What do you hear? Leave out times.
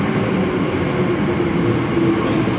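Elizabeth line Class 345 electric train pulling into the platform and braking. Its traction motor whine falls steadily in pitch.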